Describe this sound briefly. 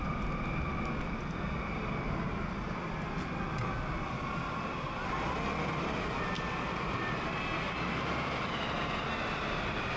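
Propane forklift engines running as they carry concrete traffic barriers, with a high whine that slowly wavers in pitch over the rumble.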